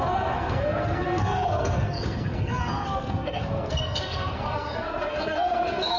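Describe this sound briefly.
A basketball dribbled on a hardwood gym floor, with players' and spectators' voices echoing in the hall.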